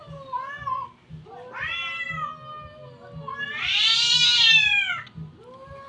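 Two domestic cats yowling at each other in a standoff: long, wavering wails that rise and fall in pitch. The loudest comes about three and a half seconds in, followed by a lower, quieter drawn-out wail near the end.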